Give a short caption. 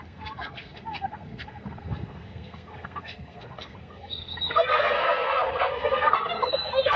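A flock of domestic turkeys in a shed: faint scattered calls and clicks.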